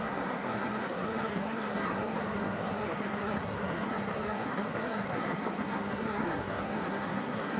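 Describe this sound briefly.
Amtrak GE P42DC diesel locomotive running steadily: a low, even engine hum with a higher whine over it.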